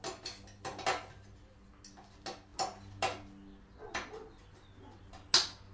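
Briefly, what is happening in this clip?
Scattered clicks and knocks of the trailer plug harness bracket and its plastic clips being worked into the rear bumper.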